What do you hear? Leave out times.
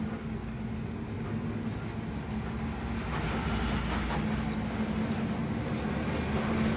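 Intercity bus driving on the road, heard from inside the cabin: a steady engine drone with road and rattle noise.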